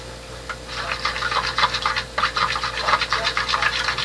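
A metal spoon stirring and scraping in a plastic bowl of orange-juice and honey glaze: a quick, dense run of scratchy scrapes that starts about a second in.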